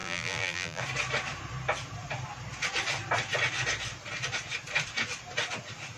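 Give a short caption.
Stone pestle (ulekan) grinding and pounding spices in a small mortar (cobek): a run of irregular knocks and scraping strokes.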